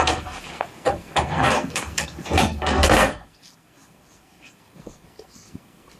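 Clattering and scraping of a cat litter box being changed out: plastic handling and litter noise in a dense run of knocks and rasps that stops suddenly about three and a half seconds in, leaving only a few faint ticks.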